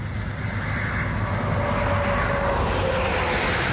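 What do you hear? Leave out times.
A vehicle passing by on the road.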